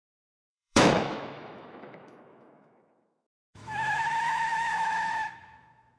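Compressed-air hiss from a city bus: a sudden loud blast of air about half a second in that dies away over about two seconds. Then a steady hiss with a whistling tone in it lasts nearly two seconds and fades out.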